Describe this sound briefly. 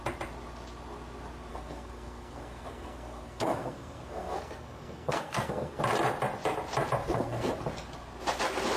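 Kitchen handling sounds.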